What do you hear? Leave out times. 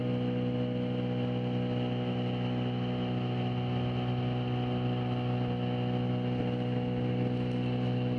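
Small motor boat's engine running steadily while the boat is under way: an even drone that holds the same speed throughout.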